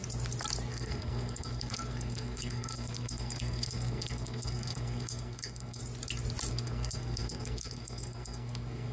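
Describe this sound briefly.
Ice cubes clinking against a stainless steel dog bowl and against each other, with water splashing, as a Maltese puppy paws at them.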